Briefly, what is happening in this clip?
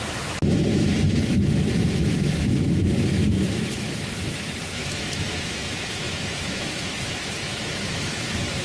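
Heavy rain falling steadily.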